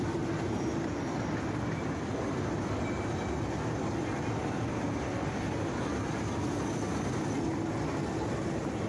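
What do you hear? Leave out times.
Electric kiddie-ride toy train running around its small circular track, a steady running noise with a low hum throughout.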